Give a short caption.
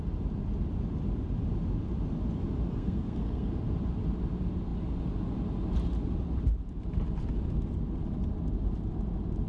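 Inside the cabin of a Boeing 737-800 on final approach, the engines and airflow make a steady low rumble.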